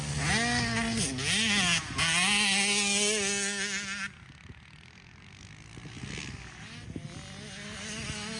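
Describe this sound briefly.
A 50cc KTM two-stroke dirt bike engine revving up and down as it is ridden over the jumps, its pitch climbing and falling several times.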